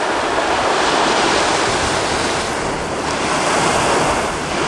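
Sea waves washing against a rocky shoreline, a steady rush of surf that swells and eases, with wind buffeting the microphone.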